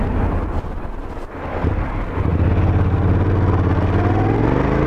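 Motorcycle engine pulling away, its pitch rising steadily from about two and a half seconds in, under heavy wind buffeting on the rider's camera microphone.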